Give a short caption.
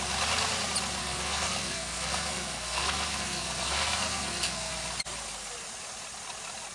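The failing alternator of a 1984 Mercury Marquis whines over the idling engine, with a pitch that wobbles up and down, the sign of a dying alternator.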